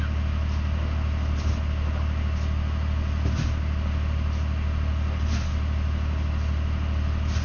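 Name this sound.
truck engine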